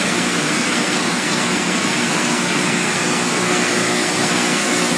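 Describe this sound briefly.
Steady hiss with a low, even hum from a large aquarium's filtration running.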